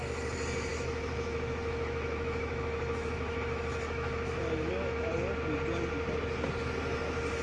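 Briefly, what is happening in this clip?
A crane's engine running steadily while it holds and lowers a transformer radiator panel, a constant whine over a low drone.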